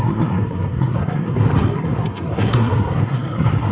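Steady road and tyre rumble inside the cabin of a Tesla electric car cruising at about 40 mph.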